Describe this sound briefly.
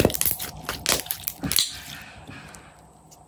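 Hands working glossy glitter slime and plastic slime cups: scattered sharp clicks and crackles in clusters, with quieter sticky crackling between.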